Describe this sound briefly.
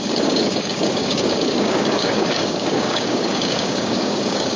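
Small boat's outboard motor running steadily under way, an even engine hum with the rush of the moving boat.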